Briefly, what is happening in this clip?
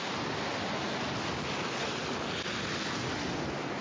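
Small ocean waves breaking and washing up onto a sandy beach: a steady rushing surf that swells and eases.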